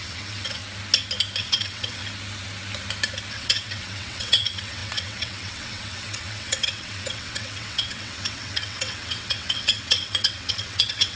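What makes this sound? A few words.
stirring pan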